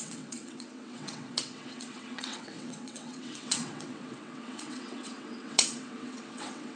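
Plastic Mega Bloks pieces being handled and pressed together: scattered sharp clicks a second or two apart, the loudest about five and a half seconds in, over a low steady hum.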